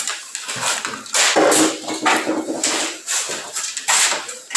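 Household objects being handled and set down: a sharp knock about one and a half seconds in, followed by a faint steady whine lasting a second or so, then two more short knocks near the end.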